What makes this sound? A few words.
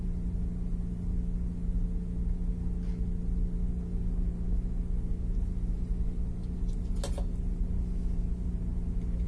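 machine hum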